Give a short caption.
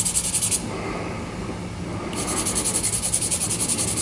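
Fine 600-grit wet sandpaper rubbed by hand over a vulcanite pipe stem, taking off the last of the brown-green oxidation.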